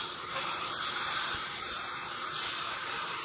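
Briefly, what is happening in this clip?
Vertical band sawmill running steadily, its blade giving a continuous high whine over a hiss.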